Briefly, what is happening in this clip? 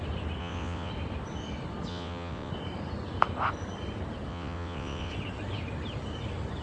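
Wind through leafy trees, a steady rustling hiss, with small birds chirping again and again in the background.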